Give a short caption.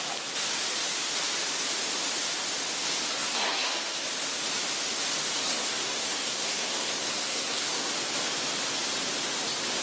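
Sino Star C7 gantry brush car wash machine running: a steady rush of water spraying onto the car while its brushes wash it.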